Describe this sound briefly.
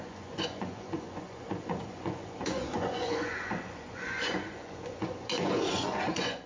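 Perforated metal skimmer scraping and clinking against the sides of an aluminium pressure cooker pot while boiled broad beans are scooped out of the cooking water. There are irregular clinks throughout.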